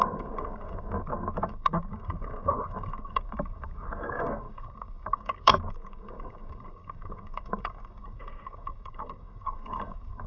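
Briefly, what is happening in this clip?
Muffled underwater noise picked up through an action camera's waterproof housing: water moving past, with occasional sharp clicks.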